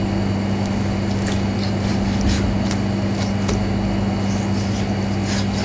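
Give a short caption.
A knife slicing raw meat on a plastic cutting board: faint, brief cutting strokes over a steady low hum.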